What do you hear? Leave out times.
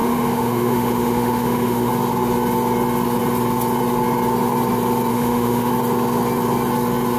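Ankarsrum stand mixer motor running steadily under a heavy load, turning the bowl as the roller and scraper knead a quadruple batch of bread dough: an even hum that holds one pitch.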